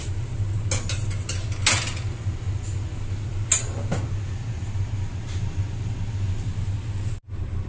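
Metal muffin tin being set onto the wire rack of a countertop oven: a run of metallic clatters and clicks, the loudest about one and a half seconds in, then a single sharp click a couple of seconds later, over a steady low hum.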